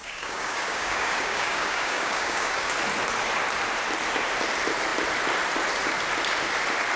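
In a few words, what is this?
applause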